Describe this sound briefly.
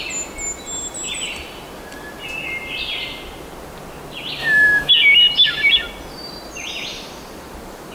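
Hermit thrush singing.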